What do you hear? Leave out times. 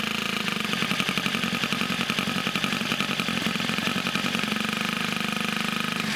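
Turbocharged rotary engine of an ATV running steadily with a pulsing exhaust beat.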